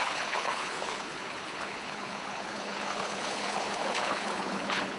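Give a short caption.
Steady outdoor background noise, a hiss-like wash.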